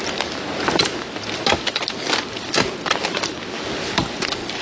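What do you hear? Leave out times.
Irregular sharp snaps and cracks of twigs and sticks being broken, about a dozen, with dry leaf litter rustling between them.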